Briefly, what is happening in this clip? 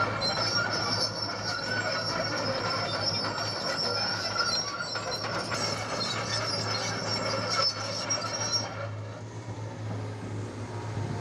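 Caterpillar 320GC hydraulic excavators at work, their diesel engines running steadily.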